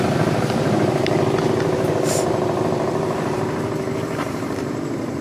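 A distant engine running with a steady low hum that slowly fades away.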